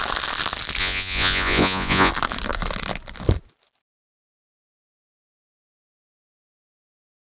Stretching a piece of plastic
Stretch, Hands, Plastic